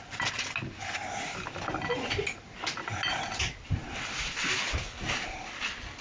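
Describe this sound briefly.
Kitchen handling sounds: paper towel rustling and rubbing as cut raw potato strips are blotted dry and tipped onto a plate.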